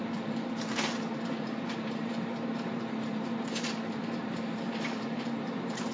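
Steady electric hum and fan noise from a running Della air fryer, with a few brief rustling clatters as frozen mixed vegetables are added to a rice cooker's steamer basket. The loudest clatter comes near the end.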